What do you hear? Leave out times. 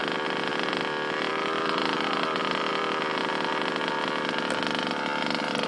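Small two-stroke petrol engine of an HPI Baja 5b SS 1/5-scale RC buggy running steadily, its pitch wavering a little.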